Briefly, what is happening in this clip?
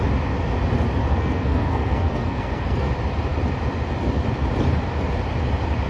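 Seibu 2000 series electric train running steadily along straight track, a continuous low rumble of wheels on rail heard from inside the front cab.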